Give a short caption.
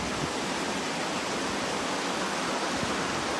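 Steady rushing of flowing river water, an even hiss that does not change.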